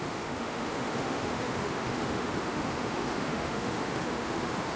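Heavy rain pouring steadily, an even hiss.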